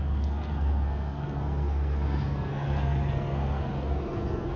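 A steady low engine drone, holding one pitch throughout.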